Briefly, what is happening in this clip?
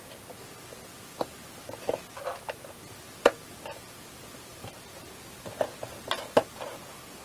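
A thin metal pick prying at the seams of a black plastic igniter housing: irregular sharp clicks and short scrapes of metal on plastic as the case is worked open.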